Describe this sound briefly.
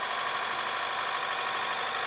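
Kubota ER470 combine harvester's diesel engine running steadily, its header clogged with lodged rice stalks.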